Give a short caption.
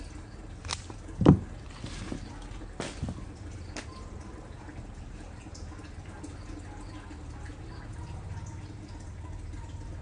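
Handling noise from hands working a small plant cutting with pruning shears: scattered sharp clicks and taps.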